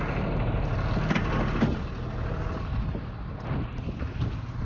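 Tow truck's engine running steadily with a low hum, a couple of short knocks about one and a half seconds in.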